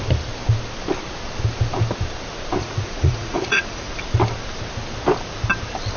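A man gulping water from a tilted-up glass bottle: a run of soft, regular swallows, with a few small clicks about three and a half and five and a half seconds in.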